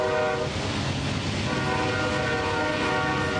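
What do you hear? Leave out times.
A CSX freight locomotive's air horn sounding a chord in a series of long and short blasts, as for a grade crossing, over the rumble of the train.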